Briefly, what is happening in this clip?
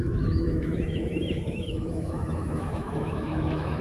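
Small birds chirping in quick series of short high notes, over a steady low rumble.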